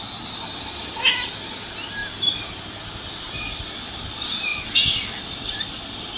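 Kittens mewing, played back through a mobile phone's small speaker: a string of short, thin, high-pitched mews, some rising in pitch, over a steady hiss.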